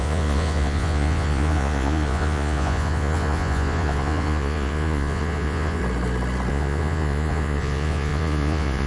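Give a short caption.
Heavy diesel earthmoving engine running steadily under load.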